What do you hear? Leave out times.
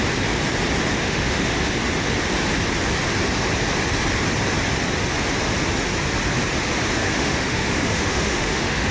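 Large waterfall, a heavy torrent plunging into a misty gorge, making a loud, steady, unbroken rushing of water.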